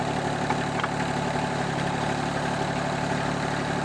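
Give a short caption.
Rural King RK24 subcompact tractor engine idling steadily, with a few short sharp clicks over the top.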